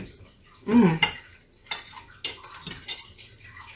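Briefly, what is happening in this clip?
Metal fork clinking against a plate several times while eating.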